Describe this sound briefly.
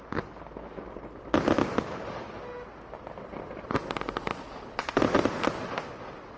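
Crossette fan firework cake firing.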